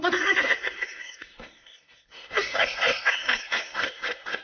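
People laughing: a voice cries out at the start, then from about two seconds in comes a run of quick, repeated laughs.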